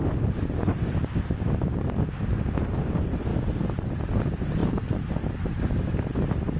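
Wind buffeting the microphone of a camera riding along in a bicycle race: a steady, dense low rumble that flutters rapidly.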